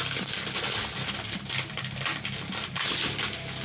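Cellophane wrapper crinkling in irregular bursts as it is pulled off a small tin, with one sharp click a little after two seconds in.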